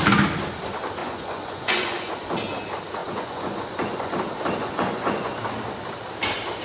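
Bottle-filling line running: plastic bottles clattering along a stainless-steel conveyor over a steady mechanical rattle, with several sharper knocks.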